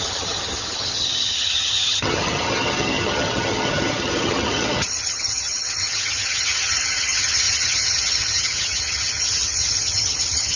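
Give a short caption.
Compressed air from an air compressor venting through an opened ball valve in a loud, steady hiss.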